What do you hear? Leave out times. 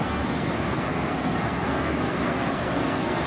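Diesel railcar train approaching along the platform.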